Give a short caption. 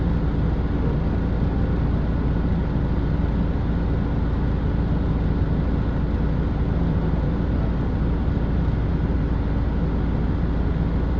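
Inside the cabin of a 2007 Nissan Diesel Space Runner RP city bus standing still.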